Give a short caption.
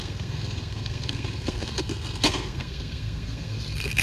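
Outdoor background noise.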